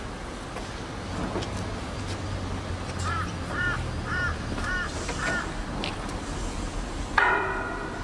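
High heels striking a metal landing and steps, with sharp clicks here and there and, near the end, one loud clang that rings on briefly. In the middle a bird calls five times in quick succession.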